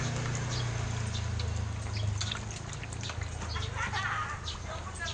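A few short animal calls, about three and a half and four and a half seconds in, over a steady low hum and scattered small clicks.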